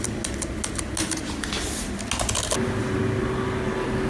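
Keys on a MacBook Air M1's built-in keyboard being pressed one at a time, giving irregular light clicks with a quick run of several presses, then stopping about three quarters of the way in. The keys are being tested on a machine whose keyboard and trackpad don't respond.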